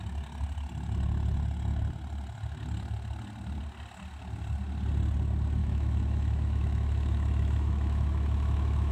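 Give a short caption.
Swaraj 855 FE tractor's three-cylinder diesel engine running steadily under load while it pulls a rotavator through wet, muddy soil.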